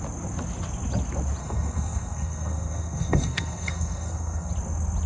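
Insects trilling steadily in one continuous high-pitched note, over a low rumble, with a few faint soft knocks.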